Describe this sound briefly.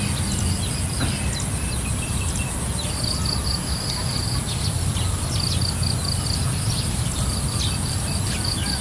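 Outdoor ambience: an insect trilling in repeated short bursts of fast high pulses, over a low steady rumble.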